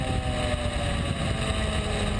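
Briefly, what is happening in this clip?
Honda CB600F Hornet's inline-four engine running at a steady cruising speed, its pitch slowly rising and dipping a few times as the throttle changes, under a constant rush of wind and road noise.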